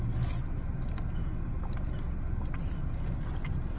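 Steady low rumble inside a car cabin, with a few faint short rustles and clicks over it.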